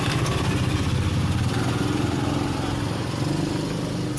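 A motorcycle engine running steadily with a fast, even pulse, getting a little quieter near the end.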